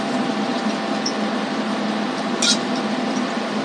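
Steady whir and hum of lab equipment cooling fans, with one short, sharp high-pitched sound about two and a half seconds in.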